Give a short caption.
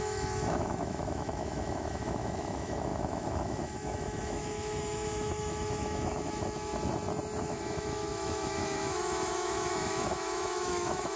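DJI Spark quadcopter hovering close by: the steady buzzing whine of its four propellers.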